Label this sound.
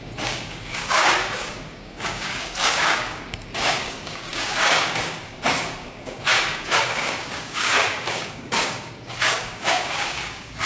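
putty knife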